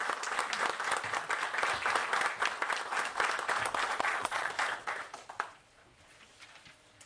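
Audience applauding, a dense patter of many hands that dies away about five seconds in.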